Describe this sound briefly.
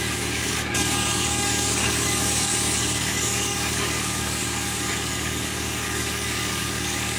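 Diesel power unit running steadily, driving the 52-inch circular saw of a 1981 Lane sawmill as it cuts larch boards, the blade's hiss through the wood over the engine's steady drone.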